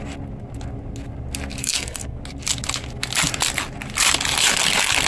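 Foil wrapper of a 1992 Fleer Ultra football card pack being torn open and crinkled by hand. A couple of crackles come about one and a half seconds in, then dense crinkling runs through the second half.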